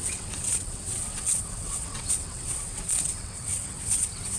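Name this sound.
cow grazing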